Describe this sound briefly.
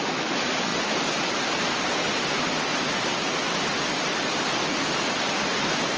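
Water pouring over a dam's spillway into white water below.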